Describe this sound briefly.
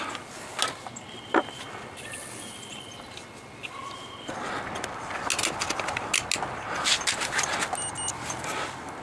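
Small sharp clicks, taps and rustling from handling wires and small tools on a wooden workbench.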